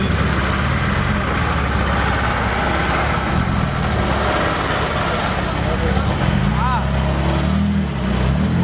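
Motor vehicle engine idling steadily close by, a low even hum, with indistinct voices in the background. A short pitched tone sounds near the end.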